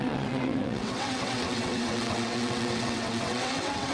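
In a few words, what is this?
car engine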